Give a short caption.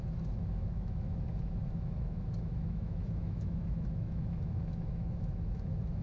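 Airbus A320-211 cabin noise on descent: a loud, steady roar of airflow and the CFM56 engines, heaviest in a deep low rumble, with a faint steady hum over it.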